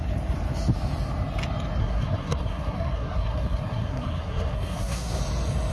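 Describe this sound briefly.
Diesel-electric locomotives idling in a yard: a steady low rumble with an even hum above it and a few faint clicks.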